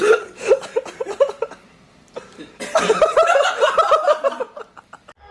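A man laughing in two bouts of short, rhythmic bursts, the second, about three seconds in, louder than the first.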